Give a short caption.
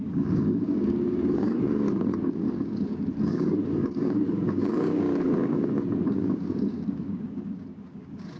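1996 Chevy 5.7 L Vortec V8 exhaust through true duals and Dynomax Bullet mufflers.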